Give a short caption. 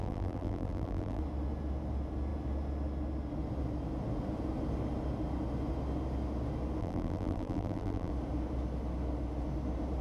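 Steady in-cabin drone of a Boeing 737-800 in its climb after takeoff. It is the sound of its CFM56-7B turbofan engines and the air rushing past the fuselage, over a deep, even hum.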